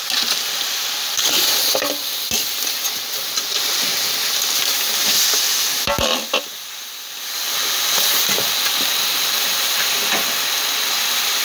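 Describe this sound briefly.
Goat meat sizzling in a large metal wok, stirred and turned with a metal spatula that scrapes and knocks against the pan now and then; the sizzle drops briefly a few times between strokes.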